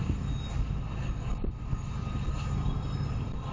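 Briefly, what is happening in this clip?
Canadian National freight train moving slowly, a steady low diesel rumble with a continuous hum.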